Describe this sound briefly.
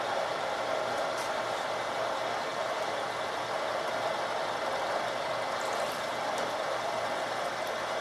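Vertical milling machine running at 660 RPM off a phase converter.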